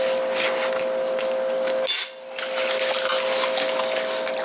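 A metal fork clinking and scraping on a plate, with a sharp clink about two seconds in, over a faint steady hum.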